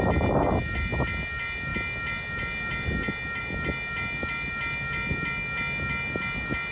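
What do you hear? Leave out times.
Level crossing warning bell ringing steadily while a TasRail diesel locomotive approaches hauling a loaded freight train.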